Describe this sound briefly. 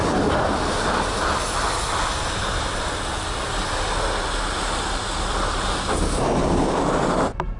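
High-pressure washer jet spraying water over a motorcycle, a loud steady hiss whose tone shifts as the spray moves across the bike.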